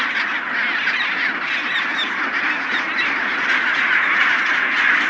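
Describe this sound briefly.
Dense chorus of a chinstrap penguin colony: many birds braying and squawking over one another.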